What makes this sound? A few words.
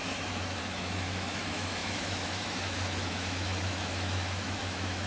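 frying food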